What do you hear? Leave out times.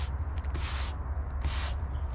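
Push broom sweeping a concrete slab.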